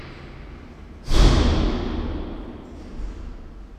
berlin, sonnenallee: agentur für arbeit berlin süd - the city, the country & me: employment agency
stairwell of employment agency
the city, the country & me: august 31, 2010
Berlin, Germany, August 2010